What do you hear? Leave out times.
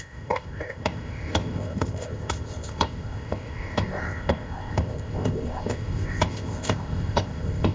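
A heavy fish-cutting knife chopping through a large fish into a wooden chopping block.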